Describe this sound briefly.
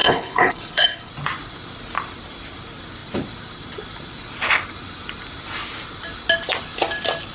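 A metal fork clinking and scraping against a glass mixing bowl while a tuna mixture is stirred.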